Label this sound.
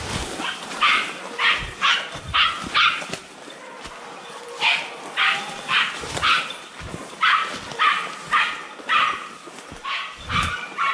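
dog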